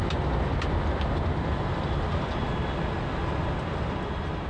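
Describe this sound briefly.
Steady low rumble of engine and road noise inside a vehicle's cabin while driving.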